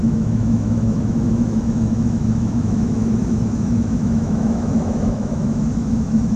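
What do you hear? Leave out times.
A steady low mechanical hum, holding one pitch without rising or falling, with wind rumbling on the microphone.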